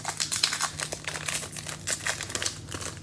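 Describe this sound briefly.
Foil wrapper of a Bowman baseball card pack crinkling as it is handled and opened by hand.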